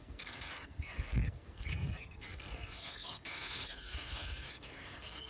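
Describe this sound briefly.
Live rats squeaking and squealing in short, high, hooked chirps as they are shaken out of a wire trap into a holding cage. Under them the wire cages rattle and knock as they are handled.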